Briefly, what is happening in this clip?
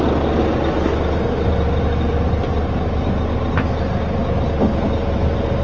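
Scania R400 truck's diesel engine idling steadily.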